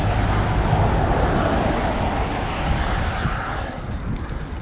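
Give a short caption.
Wind buffeting the microphone and the mountain bike rolling over a bumpy dirt singletrack, with a car driving past on the road alongside.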